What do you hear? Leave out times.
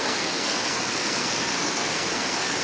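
Rushing white water of a rocky stream pouring over and between boulders, a steady even rush with no let-up.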